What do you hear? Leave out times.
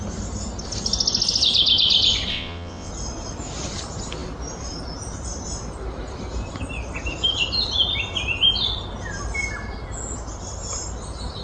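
Birds chirping and calling throughout.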